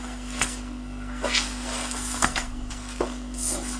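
Soft rustling of a skydiving rig's nylon container and leg strap being moved and laid flat, with a few light clicks, over a steady faint hum.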